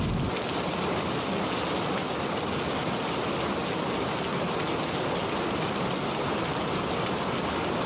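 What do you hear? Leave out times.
Steady rain hissing.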